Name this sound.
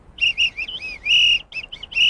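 whistle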